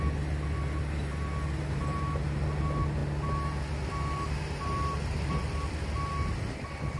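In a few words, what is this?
reversing alarm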